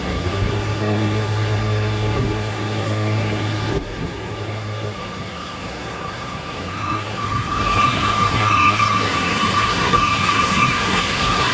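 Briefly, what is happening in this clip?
Intercity train hauled by an electric locomotive approaching and running along the platform.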